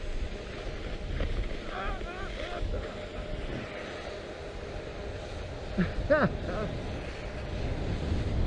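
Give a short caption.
Skis of a ski trikke sliding and scraping over icy, hard-packed snow on a downhill run, with wind rushing over the camera microphone.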